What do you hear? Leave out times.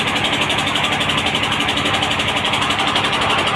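A steady engine-like hum running without a break, under a constant hiss.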